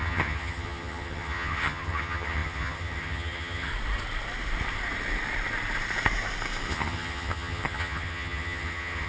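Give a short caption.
Snowboard sliding and scraping over packed snow.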